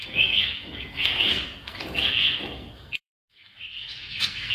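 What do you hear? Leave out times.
Budgerigars chattering and chirping rapidly without a break.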